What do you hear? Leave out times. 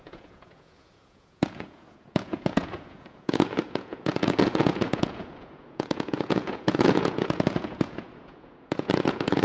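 Aerial fireworks display.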